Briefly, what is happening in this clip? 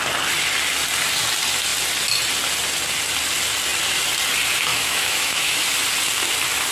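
Marinated chicken pieces frying in hot oil with onions in a nonstick wok: a steady sizzle.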